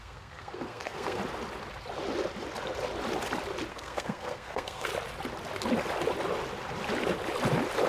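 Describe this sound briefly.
Water lapping and trickling, with many small irregular splashes.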